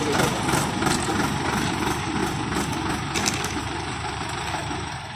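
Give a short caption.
A mobile crane's diesel engine running as it holds an overturned pickup truck up in its slings.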